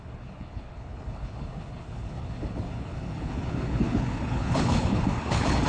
羅東林業文化園區, Yilan County - Trains traveling through
Birdsong, Trains traveling through, Traffic Sound
Zoom H6 MS+ Rode NT4
Yilan County, Taiwan